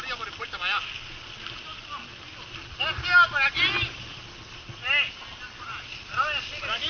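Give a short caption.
Mountain bike riding over a dirt track, recorded on a camera carried on the bike or rider: a steady rumble of tyres and riding noise, with snatches of indistinct voices now and then.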